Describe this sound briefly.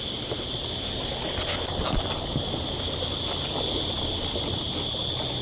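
Steady high-pitched drone of insects, two constant tones, over quiet water.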